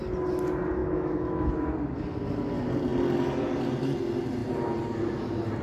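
An engine running at a steady speed.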